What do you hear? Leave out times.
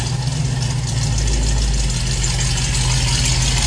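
A few faint clicks.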